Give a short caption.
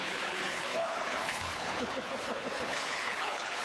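Ice rink practice sounds: skates scraping on the ice, frequent sharp knocks of sticks and pucks, and indistinct voices of players and coaches calling out.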